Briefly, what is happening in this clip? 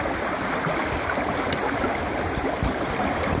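Shallow river rushing over stones in small rapids.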